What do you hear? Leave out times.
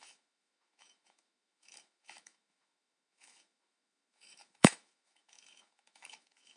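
Plastic layers of a stiff 3x3 Rubik's cube being twisted by hand: irregular clicking and scraping turns in quick clusters.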